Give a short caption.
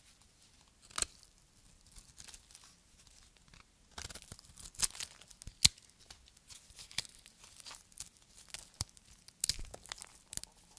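Thin plate of dry soap being cut with a blade and snapped apart by hand: irregular crisp cracks and crackling.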